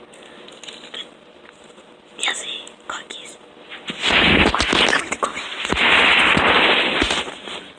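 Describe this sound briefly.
Phone microphone handling noise: scraping, rubbing and knocks as the phone is moved about against clothing.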